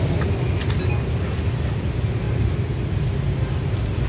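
Steady low engine rumble, with a few faint clicks over it.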